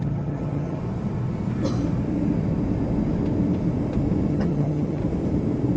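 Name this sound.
airliner cabin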